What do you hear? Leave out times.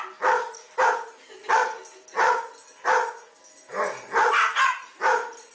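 A dog play-barking during a romp.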